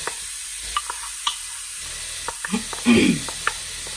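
Chopped onions and peppers sizzling steadily in a preheated skillet just after going in, with scattered crackles and a brief louder noise about three seconds in.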